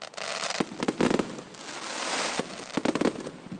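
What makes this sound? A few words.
fireworks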